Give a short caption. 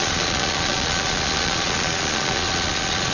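Electric motor and propeller of an EPP foam FPV plane, heard from the onboard camera over a steady rush of air.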